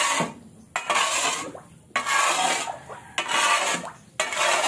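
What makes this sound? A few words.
shovel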